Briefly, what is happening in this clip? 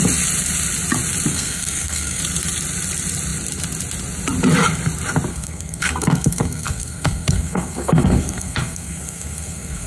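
Green onion crepe batter frying in a nonstick pan with a steady sizzle, while a metal spatula scrapes and taps against the pan in short clusters, loosening and flipping the crepe.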